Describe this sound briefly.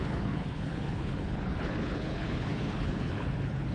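Steady engine and road noise from a moving vehicle travelling on wet tarmac: a constant low engine hum under a hiss of tyres and air.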